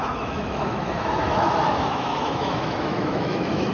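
Jet aircraft flying in formation, their engines a loud, steady rushing noise.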